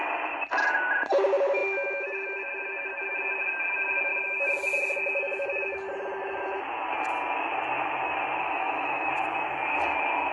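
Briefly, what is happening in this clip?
ATS-20 (SI4732) shortwave receiver tuned in LSB through the CW portion of the 40-meter band. Band hiss carries several steady whistling tones of different pitches.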